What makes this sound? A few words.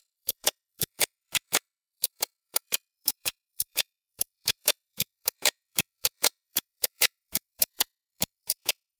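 magnetic balls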